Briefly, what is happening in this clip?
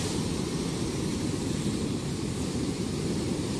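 Rough surf breaking on a sandy beach.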